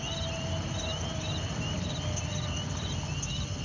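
Crickets chirping in short, regular high trills, about two a second, over a low, steady rumble of night ambience.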